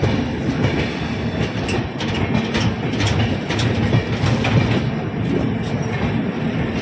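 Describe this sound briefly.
Passenger train running on the rails, heard from an open coach door: a steady rumble with irregular clicks and knocks from the wheels.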